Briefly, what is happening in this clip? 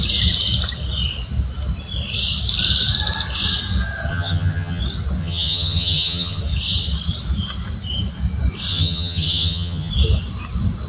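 Forest ambience.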